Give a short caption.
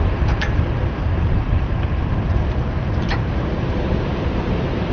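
Steady rumble of a pickup truck's engine idling.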